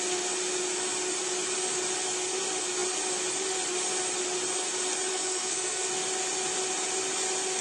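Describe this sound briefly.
Vitamix blender motor running on its variable-speed dial.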